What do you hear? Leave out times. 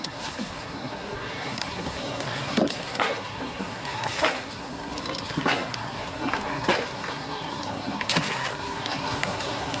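Wooden rowing boat under oar.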